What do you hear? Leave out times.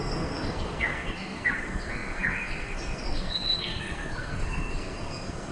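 Several wild birds calling and singing.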